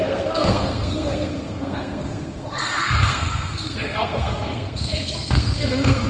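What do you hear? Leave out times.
Youth basketball game in a gym: a basketball bouncing on the court.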